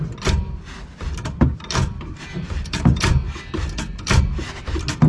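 Irregular metallic clicks, clinks and knocks of hand work on a car's rear shock absorber as it is refitted to the suspension, over a low steady rumble.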